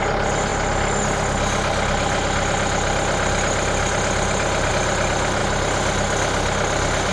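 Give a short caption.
Mahindra compact tractor's diesel engine running steadily while it carries a large log on its front-loader forks.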